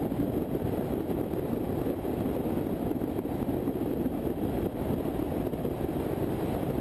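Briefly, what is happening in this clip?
Steady, muffled road and wind noise of a car cruising at highway speed, picked up by a camera mounted on the car's hood.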